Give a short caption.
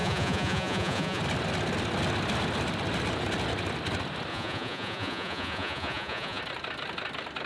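Stinson L-1's nine-cylinder Lycoming radial engine running.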